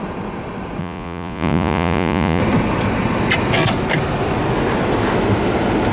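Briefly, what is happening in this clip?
Steady running noise inside the cabin of a parked 2020 Hyundai Tucson.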